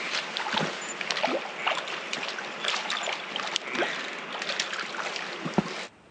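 Shallow water running and splashing over granite at a lake's edge, a steady rush dotted with small clicks and splashes. It cuts off suddenly about six seconds in, leaving only a faint hiss.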